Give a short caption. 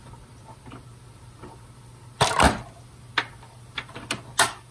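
BSR C141R record changer cycling: a run of separate mechanical clicks and clunks from the cam-driven changer mechanism.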